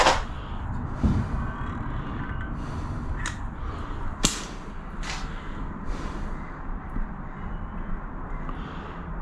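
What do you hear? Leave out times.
Caulking gun being worked at the tap pipes: several sharp clicks and creaks of the trigger and plunger as sealant is pushed out, over a steady low background noise.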